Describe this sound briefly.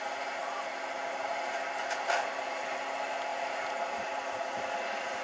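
John Deere combine running as it drives slowly, heard as a steady whirring drone with a constant low hum.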